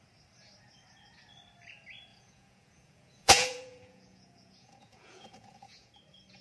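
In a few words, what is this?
air rifle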